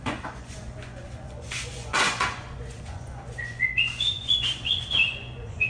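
A few knocks of cookware on the stove, the loudest a sharp clank about two seconds in, then someone whistling a short tune in steady, stepped notes over the second half.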